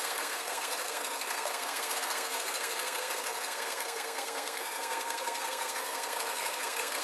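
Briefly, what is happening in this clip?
Singer electric sewing machine running steadily as it stitches a seam through linen fabric.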